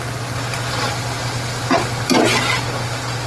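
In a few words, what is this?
frying oil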